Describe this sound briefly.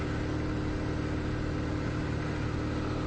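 Cessna 172's piston engine and propeller droning steadily in cruise, heard inside the cabin with a rushing hiss of airflow.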